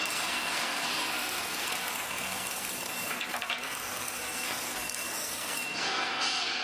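Steady workshop machine noise, a continuous hiss-like rush with a thin high whine running through it, typical of a power tool at work; it changes character about five and a half seconds in.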